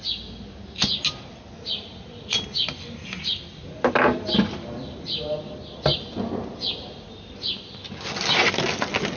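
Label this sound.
aluminium foil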